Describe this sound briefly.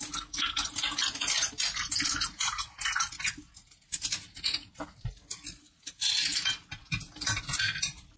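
Gloved hands handling and pulling apart soft caramel cubes, a steady stream of small crackles, rubbing and sticky tearing noises, with light taps and clicks of a knife and pieces on a glass plate.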